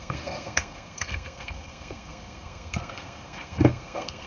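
Light, irregular metallic clicks and taps of brass clock parts being handled as a torsion clock's pillars and movement are fitted onto its brass base, with a duller knock a little under four seconds in.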